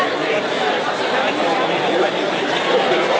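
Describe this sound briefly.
Audience chatter: many people talking at once in a large hall, steady and without any one voice standing out.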